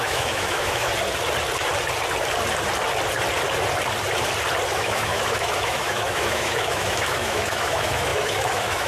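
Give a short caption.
Steady running water, like a babbling stream, with faint irregular drips and splashes.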